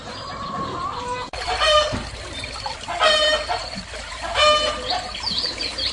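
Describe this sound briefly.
Chickens clucking.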